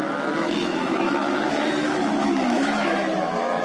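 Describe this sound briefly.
Supermoto racing motorcycle engines revving hard, their pitch rising and falling with throttle and gear changes as the bikes pass.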